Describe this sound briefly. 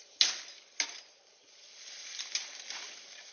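Machete chopping woody stems and brush.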